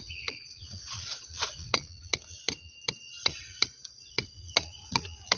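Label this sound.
knife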